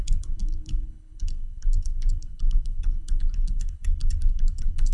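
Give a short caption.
Rapid typing on a computer keyboard.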